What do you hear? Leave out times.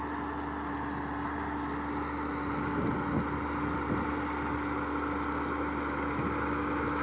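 Deutz-Fahr Agrotron 130 tractor's diesel engine running steadily under load as it pulls a Grimme SE 260 potato harvester through the rows, with a steady whine over the engine.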